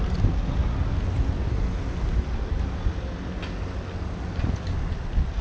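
Wind buffeting the microphone of a camera riding on a moving bicycle, a steady low rumble that rises and falls, mixed with the rumble of the tyres on brick paving. A few faint clicks can be heard now and then.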